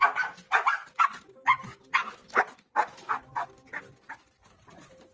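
Dog barking excitedly in a quick run of short barks, about three a second, tailing off about four seconds in. The excitement follows the offer of a swim.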